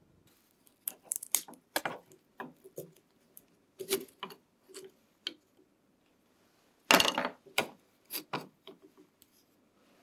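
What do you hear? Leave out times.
Hand tools clicking, tapping and scraping on an old knife's steel tang and brass bolster, clamped in a steel vise, as the wooden handle scales are taken off and a steel bar pries at the tang. Irregular light metallic ticks, with a few louder clanks spaced through it.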